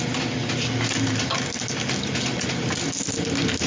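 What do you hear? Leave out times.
Coarse pretzel salt sprinkled by hand onto raw pretzel dough and parchment paper: faint, scattered light ticks of grains landing, coming in quick clusters with each pinch.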